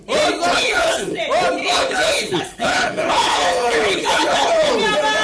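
Several voices praying aloud at once, loud and overlapping, in shouted phrases that swoop up and down in pitch.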